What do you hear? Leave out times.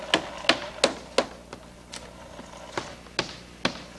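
Hammer blows on a shingle roof.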